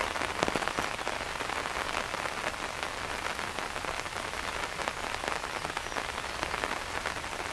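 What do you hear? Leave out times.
Steady rain falling in a forest.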